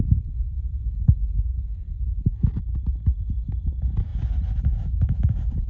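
Low rumble with irregular dull thumps on the microphone, and a few seconds of dry crackling rustle starting about two and a half seconds in.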